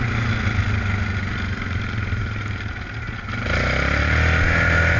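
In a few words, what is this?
ATV engine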